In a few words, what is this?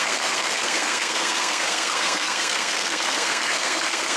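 stream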